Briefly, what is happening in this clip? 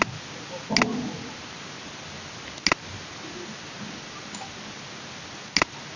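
Computer mouse button clicking: about eight single sharp clicks at uneven intervals, two of them with a short dull thud.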